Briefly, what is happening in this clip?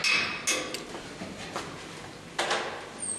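A padlock being unlocked and a metal door and lattice grille opened: a series of sharp metallic clicks, clanks and knocks.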